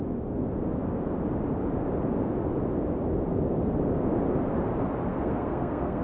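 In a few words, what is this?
wind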